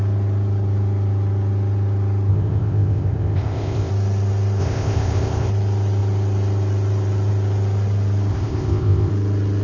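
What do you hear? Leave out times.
Inboard engine of a wooden hua-chik passenger boat running steadily under way, a constant low drone.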